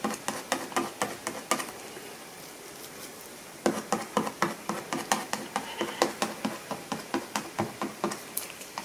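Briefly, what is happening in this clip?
Plastic credit-card edge dabbing and scraping acrylic paint onto paper.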